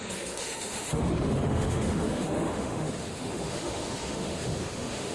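Heavy rain with a loud thunderclap about a second in that rumbles and fades over the next second, then steady rain noise.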